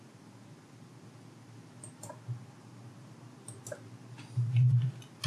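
Scattered clicks of a computer keyboard and mouse, a handful of separate strokes beginning about one and a half seconds in, the loudest a dull low knock about four and a half seconds in.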